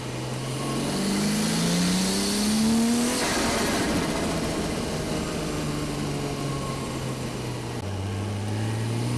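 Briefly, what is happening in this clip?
Nissan RB25DET Neo turbocharged straight-six heard from inside the engine bay while driving, its pitch rising as it pulls up through the gears, with a rushing hiss at the top of each pull.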